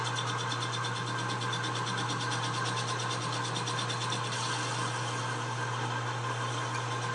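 Metal lathe running steadily with a boring bar cutting inside a workpiece spinning in the four-jaw chuck, boring the bore out to clean new metal. Mainly a steady low motor hum.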